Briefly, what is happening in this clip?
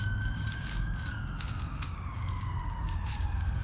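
An emergency vehicle siren wailing.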